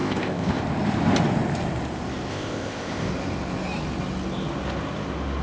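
Street ambience: a motor vehicle running past, louder about a second or two in, with people's voices in the background.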